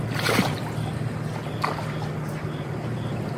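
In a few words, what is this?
river water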